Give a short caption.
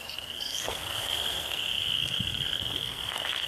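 A steady, high-pitched chorus of frogs trilling, with a few short bird whistles and scattered faint clicks.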